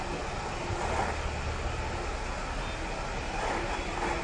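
Jeweller's soldering torch flame blowing steadily, a constant rushing hiss with a low rumble underneath, as silver is heated enough to melt the solder.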